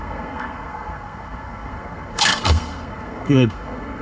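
Japanese longbow (yumi) shot from full draw: the string is released about two and a half seconds in with a sharp, loud crack, followed a moment later by a second, duller knock.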